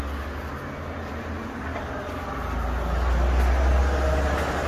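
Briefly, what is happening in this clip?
Road traffic: cars passing with tyre noise and a low rumble.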